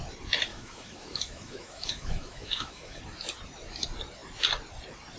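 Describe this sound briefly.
Computer mouse buttons and keyboard keys clicking: about a dozen short, light clicks at an uneven pace as right-clicks, Shift presses and the F key are used in turn.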